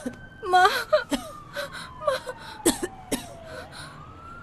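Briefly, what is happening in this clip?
A woman crying: broken sobs and whimpers, three or so pitched cries, with sharp gasping breaths between them.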